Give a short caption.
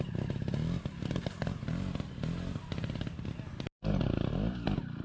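Trials motorcycle engines revving up and down in sharp blips as the bikes pick their way over roots and climb a wooded bank.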